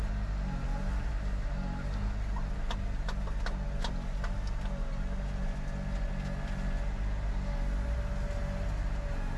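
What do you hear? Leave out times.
Sany zero-swing excavator's diesel engine running steadily under working load, heard from inside the cab. A thin whine comes and goes over it, and a few sharp clicks stand out.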